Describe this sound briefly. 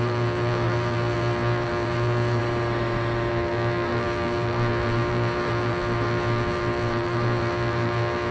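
Steady electrical hum with a stack of higher whining tones above it, holding one pitch the whole time.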